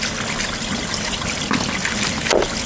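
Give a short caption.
Cloudy water poured off a round metal tray onto a stone slab, running and trickling. Later, a knife cutting meat from a beef leg on a metal tray, with scattered short knocks and scrapes.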